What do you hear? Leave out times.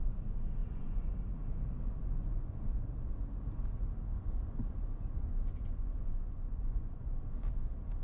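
A car driving, heard from inside its cabin: a steady low rumble of engine and road noise, with a few faint ticks.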